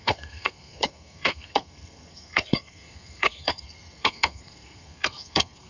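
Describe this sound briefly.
Short-handled hand hoe chopping into dry, hard clods of soil.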